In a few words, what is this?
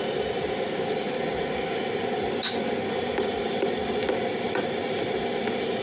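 tongs on pot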